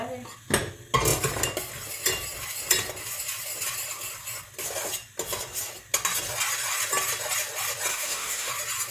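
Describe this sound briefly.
Stirring and scraping in a pan of hot caramel (melted sugar and butter with almonds being mixed in), with a steady sizzle and frequent clinks of the utensil against the pan.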